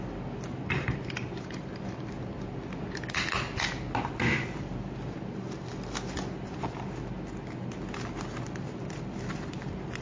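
Stiff, shiny folded fabric being handled and pressed into pleats, giving a soft crackle with a sharp click about half a second in and a quick run of sharp clicks near the middle, the last the loudest.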